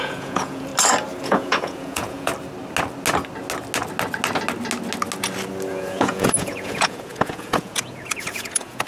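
Open-end wrench on a stiff set bolt of a cast-iron adjustable angle plate, struck with a mallet to break the bolt loose: sharp metallic clinks and knocks. A loud knock comes about a second in, then irregular clicks several a second, with a quick rattle near the end.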